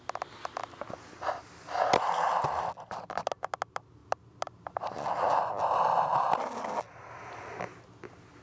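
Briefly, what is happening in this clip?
A cat crunching dry kibble off a wooden floor, a few small crunches at a time.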